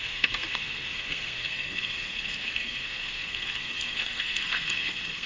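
Steady background hiss with a single sharp click about half a second in, then light clicks and taps of wooden chopsticks against the fried chicken and its plastic bento tray during the last two seconds.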